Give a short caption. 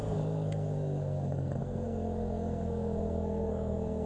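Yamaha motorcycle engine heard from the rider's seat, pulling uphill in third and fourth gear.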